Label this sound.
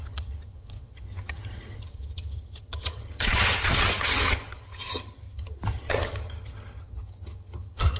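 power drill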